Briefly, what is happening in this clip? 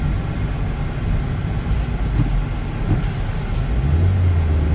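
Honda Fit driving, heard from inside the cabin: steady engine and road rumble.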